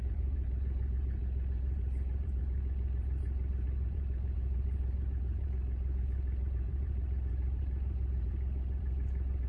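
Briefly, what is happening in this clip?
Vehicle engine idling steadily: an even, low rumble with a constant hum.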